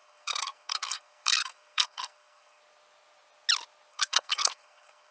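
Computer mouse clicking: about ten short clicks in two bunches, a few seconds apart, as points are set along an outline.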